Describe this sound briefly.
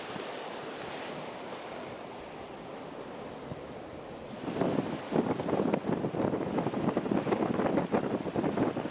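Sea surf washing and breaking on rocks, a steady rushing wash, with wind gusting on the microphone.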